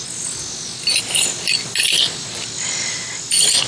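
Hand trowel digging into garden soil in a raised bed: a few faint, short scrapes.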